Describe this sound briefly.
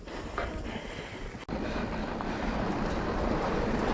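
Wind buffeting the microphone, with rattle from a mountain bike ridden along the trail.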